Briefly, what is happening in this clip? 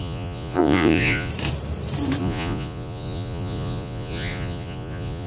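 Birds chirping now and then outside, with a few sharp clinks of tableware as someone eats.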